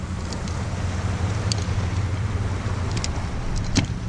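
Steady low wind rumble buffeting the action camera's microphone over open water, with a few light clicks, the sharpest about four seconds in.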